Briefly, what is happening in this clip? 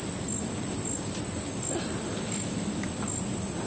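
Insect chorus droning steadily at a high pitch over a low background rumble, with a few faint clicks.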